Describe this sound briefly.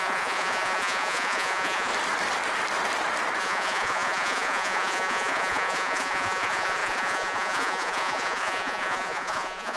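Audience applauding.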